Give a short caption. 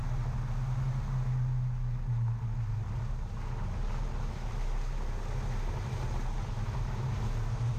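Land Rover Discovery 3 driving along a rough lane: a steady low engine drone with tyre and wind noise.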